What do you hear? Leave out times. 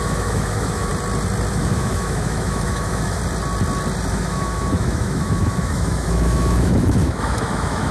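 Heavy diesel engines of a crawler dozer and a Cat tracked excavator running under work.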